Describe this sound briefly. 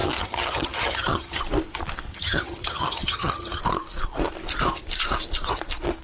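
Crunching and chewing of frozen ice in the mouth, close to a clip-on microphone: dense, irregular crackling crunches that keep up without a pause.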